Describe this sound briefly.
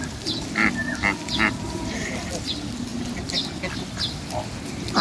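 A flock of domestic geese calling softly while grazing.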